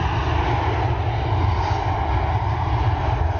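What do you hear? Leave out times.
Boeing 737-800's CFM56-7B turbofan engines spooling up to takeoff thrust.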